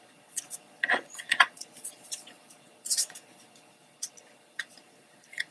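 Paper handled by hand: short rustles and crinkles of cardstock pieces being pressed and slid into place, loudest a little after a second and about two and a half seconds in, with a few light ticks after.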